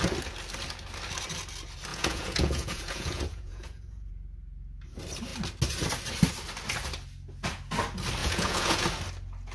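Packing paper rustling and phone charger cables and plastic plugs clicking as they are moved about in a cardboard box, with a quiet pause about three seconds in.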